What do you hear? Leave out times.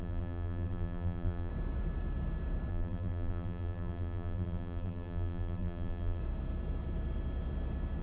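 Helicopter in steady flight: a constant deep drone with several steady whining tones above it.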